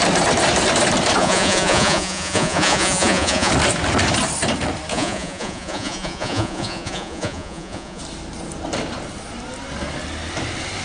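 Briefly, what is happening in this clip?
Compressed-natural-gas-powered Autocar ACX garbage truck with a McNeilus Meridian front-loader body and Curotto-Can arm, its engine running as it works along the street.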